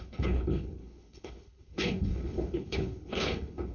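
Worn aftermarket dryer drum support roller being pushed and turned by hand on its shaft, clunking and knocking several times, loudest near the end. The roller has worn out of round.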